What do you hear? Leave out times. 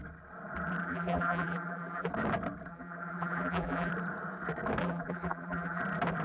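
Sweep-oar rowing shell under way at a steady stroke.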